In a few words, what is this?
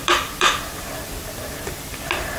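mixing bowl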